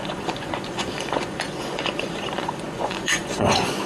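Close-miked chewing with a mouthful of soup tteokbokki: soft, wet mouth clicks, with a sharper click a little after three seconds in and a louder one just after.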